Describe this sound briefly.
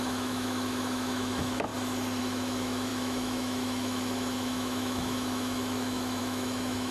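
Hot-air rework station blower running steadily with a constant hum while the station cools down.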